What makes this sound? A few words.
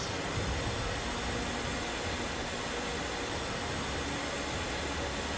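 jet aircraft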